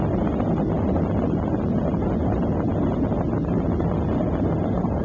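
Boeing airliner cabin noise while taxiing: the jet engines and airflow make a steady low rumble inside the cabin, even in level throughout.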